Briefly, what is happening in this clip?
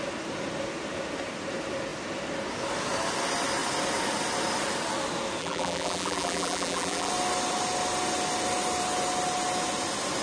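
Corded handheld electric paint spray gun running steadily with a motor whine and a rush of air. Its pitch steps up and down slightly several times, and the hiss of the spray grows brighter and duller in turns.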